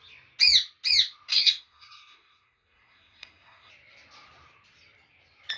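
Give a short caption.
Ringneck parakeets squawking: harsh, rapid calls in short runs of three to six.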